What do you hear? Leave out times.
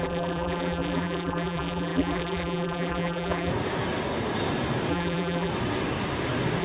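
Passenger train running steadily along the track, heard from on board: a continuous rolling rush of wheels on rail.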